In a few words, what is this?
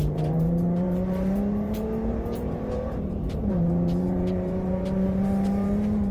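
car engine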